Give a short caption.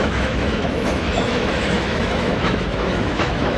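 Freight train of covered hopper cars rolling past, wheels clicking over the rail joints in a steady rumble.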